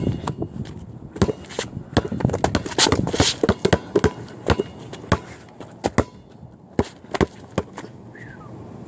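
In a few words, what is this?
basketball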